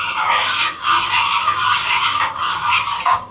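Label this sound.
stirring ladle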